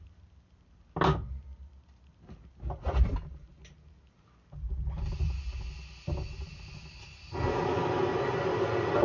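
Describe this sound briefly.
Petri dishes and a thin transfer tool being handled inside a still-air box, giving scattered light knocks and clicks.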